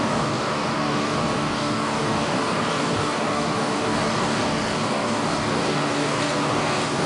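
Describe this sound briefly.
Mining-site ambience of heavy machinery running: a steady, unbroken drone of engine noise with several held hums layered over it.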